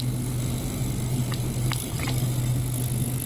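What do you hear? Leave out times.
Small ultrasonic cleaning bath running with a steady low hum.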